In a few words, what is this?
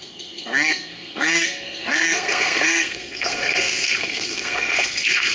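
duck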